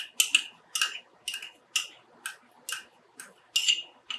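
A metal spoon scraping and tapping against the inside of a small ceramic ramekin as diced onion is spooned out into a mixing bowl: a steady series of light clicks, about two or three a second.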